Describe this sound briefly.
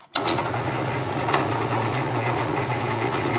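Drill press running, its twist bit boring down into a square sycamore pen blank.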